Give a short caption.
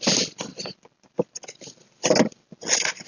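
Glue stick rubbed over folded paper flaps: uneven scraping and paper rustling, broken by many short clicks and taps.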